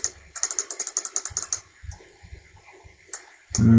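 Fast runs of clicks from a computer keyboard, about ten a second, thinning out after the first two seconds. Near the end a brief hum from a voice is the loudest sound.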